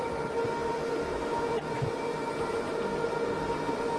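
HPE DL560 Gen10 rack server's cooling fans running steadily under benchmark load: an even rush of air with a whine of several steady tones.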